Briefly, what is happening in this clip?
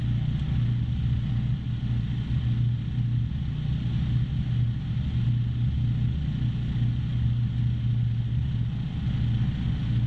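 Cessna 152's four-cylinder Lycoming O-235 engine and propeller running steadily, heard from inside the cockpit.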